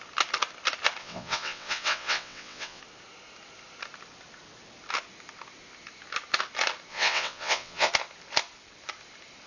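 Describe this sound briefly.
A plastic 3x3 Rubik's Cube being turned fast by hand, its layers clicking and clacking in quick runs of turns.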